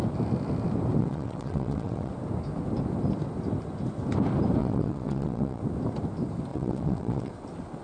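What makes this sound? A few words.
wind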